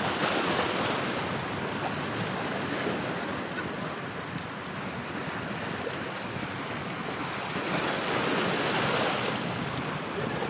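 Wind rushing over the microphone along with the wash of choppy sea water: a steady noise that swells slightly about seven and a half seconds in.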